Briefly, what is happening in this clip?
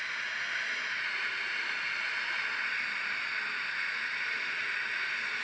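Steady hiss of ammonium dichromate decomposing as it burns, giving off nitrogen gas and leaving chromium oxide.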